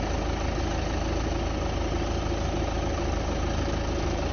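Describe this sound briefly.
John Deere 5525 tractor's diesel engine idling steadily.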